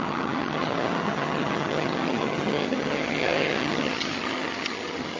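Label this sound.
vehicle engine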